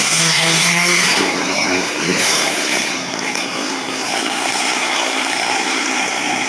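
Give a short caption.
Two-stroke chainsaw running high up in a tree, its engine pitch sagging and recovering as it cuts into the trunk.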